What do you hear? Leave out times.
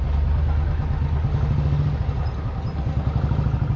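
Motorcycle engine running at low speed with a steady, fast low pulsing, the bike ridden slowly through street traffic.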